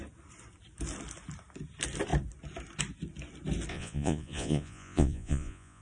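Flat basket reed being worked by hand and with an awl, the spokes tucked under one another: faint rustling and crinkling of the reed strips and the plastic sheet under them, with scattered light clicks and knocks.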